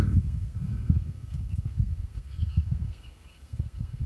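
Wind buffeting the microphone in an open landscape: an uneven low rumble with faint bird chirps in the middle.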